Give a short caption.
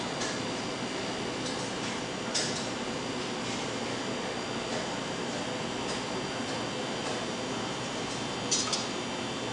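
Steady rushing background noise with a few light clicks and clinks of kitchen utensils against bowls and plates.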